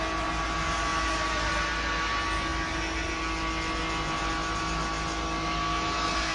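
Steady electrical hum: several held tones over a low rumble and a light hiss, with no change in pitch or level.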